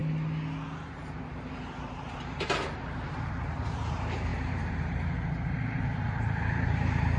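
2016 Ford F-150's naturally aspirated V6 idling through a Flowmaster Outlaw muffler and a straight 3-inch pipe to a 5-inch tip: a steady low exhaust note that grows louder toward the end. A single sharp click about two and a half seconds in.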